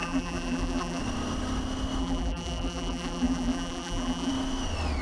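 Two Triumph Tiger 800 motorcycles with three-cylinder engines running together at a steady engine speed. The note creeps up slightly, then falls in pitch near the end as the throttle is eased, with a low rush of wind under it.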